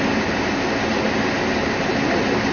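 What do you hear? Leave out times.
ICE high-speed electric train running past the platform: a steady rumble of wheels on rails, with a low hum over it.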